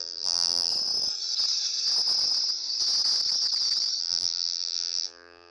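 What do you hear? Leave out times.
Lightsaber soundboard (Crystal Focus v5) playing a steady high-pitched hum effect through the hilt's small speaker.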